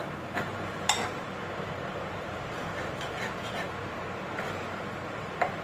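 Metal spoon stirring wheat flour and thick curd in a bowl: quiet rubbing and scraping, with a few light clicks of the spoon against the bowl, the sharpest about a second in and about five and a half seconds in.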